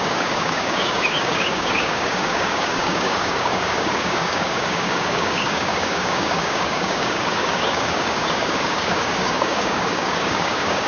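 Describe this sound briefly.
Steady rushing background noise with no change in level, with a few short clusters of faint light clicks.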